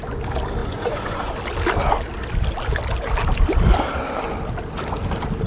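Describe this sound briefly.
Wind buffeting the microphone over water sounds from a small boat.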